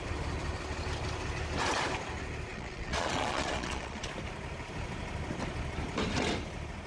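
Aluminium extension ladder being pushed back onto a fire engine's roof rack: three metallic scrapes and clanks, the sharpest near the end, over the steady low hum of the fire engine's idling engine.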